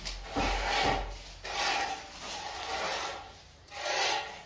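A sharp thump, then about four rough rasping scrapes on a gritty surface, each lasting half a second to a second.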